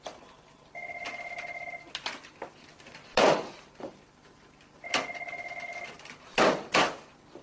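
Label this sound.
telephone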